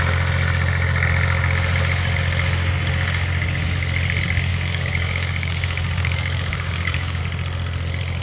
Radojewo, Poligonowa Road - sowing grains
a farming couple on a tractor sowing grains.